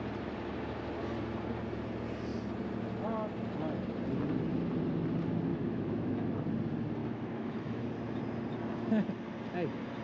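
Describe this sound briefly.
Heavy rotator wrecker's diesel engine running steadily with its hydraulics working the boom and winch line.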